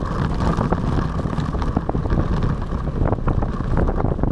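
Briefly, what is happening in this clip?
Motor scooter riding along a dirt forest track, heard from a camera mounted on it: the engine runs steadily under a heavy rumble of wind on the microphone.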